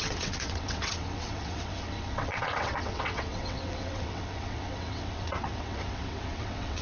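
A deck of oracle cards being shuffled and handled by hand: scattered papery flicks and rustles of the cards, with a denser flurry about two and a half seconds in and a single sharp snap of a card later on.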